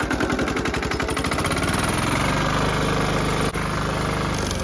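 Small petrol engine of a pressure washer, started on its electric starter after the wiring was reconnected, running with a rapid, even firing beat and a steady hum. It fades away near the end.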